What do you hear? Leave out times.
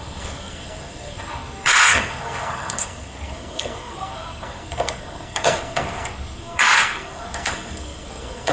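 Metal hand tools clinking and knocking against each other and against the motorcycle's rear drum-brake parts during reassembly: an irregular string of sharp clicks, with a few louder metallic clanks spread through.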